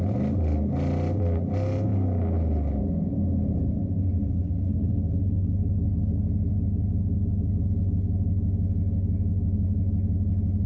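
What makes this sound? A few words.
truck exhaust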